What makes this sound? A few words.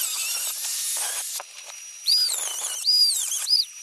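angle grinder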